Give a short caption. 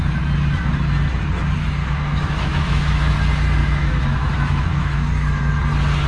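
Ventrac compact tractor's engine running steadily at a constant speed.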